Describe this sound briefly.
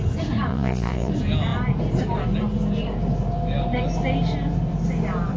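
Bangkok BTS Skytrain car running, heard from inside the car: a steady low rumble and hum, with people talking over it throughout.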